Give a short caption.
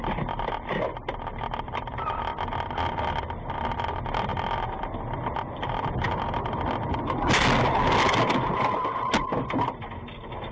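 Car driving noise picked up by a taxi's dashcam.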